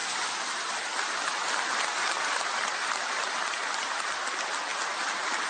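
A large audience applauding steadily, many hands clapping together.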